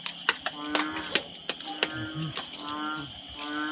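Spoons clinking and scraping on plates during a meal, a quick scatter of sharp clicks, while short low-pitched calls, each about half a second long, sound again and again over them.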